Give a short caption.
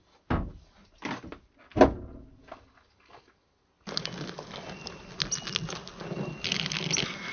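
Clicks and thunks of a truck camper's door being unlatched and pushed open, with a few separate knocks.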